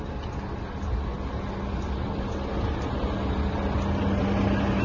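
Tour bus engine idling close by, a steady low hum that grows louder about three and a half seconds in.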